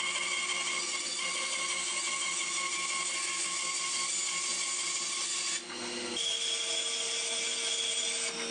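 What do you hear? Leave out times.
Bandsaw running and cutting through a laminated oak block, a steady motor and blade hum under the hiss of the cut as the mallet head's ends are trimmed.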